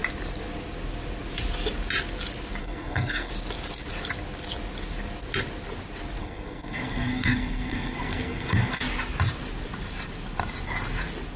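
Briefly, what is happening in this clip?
Close-up chewing of chickpea curry and rice, heard as many scattered soft clicks over a faint steady hum.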